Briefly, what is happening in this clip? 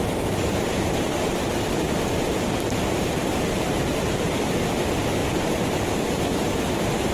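Steady rushing of flowing river water, even and unbroken.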